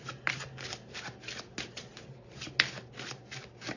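Tarot deck being shuffled by hand: a quick, uneven run of soft card flicks and snaps.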